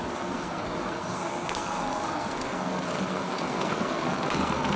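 Steady noise from stainless pots heating on lit gas burners, with one sharp click about four and a half seconds in.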